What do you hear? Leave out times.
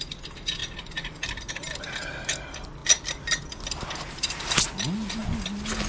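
Hand tools working on metal gas-pipe fittings: a string of quick metallic clicks and ticks, with a few louder knocks.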